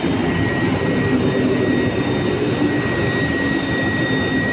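Steady din of sugar-factory machinery running: a dense rushing noise with a thin, steady high whine through it.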